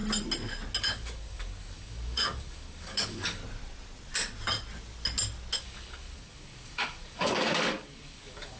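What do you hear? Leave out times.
Hand tools knocking and clicking on a bicycle's metal parts while its saddle is fitted.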